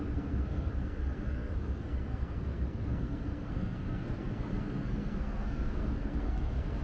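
Steady low rumble of street traffic, with a faint hum over it.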